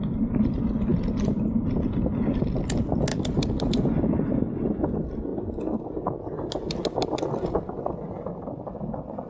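Bicycle being ridden along a lane: a steady low rumble of wind on the microphone and tyres on the road, with two short runs of rapid clicking from the bike, about two and a half and six and a half seconds in.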